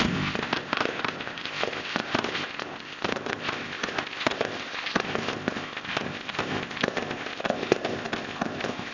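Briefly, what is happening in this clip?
Fireworks display: a dense, continuous crackling of crackling-star shells.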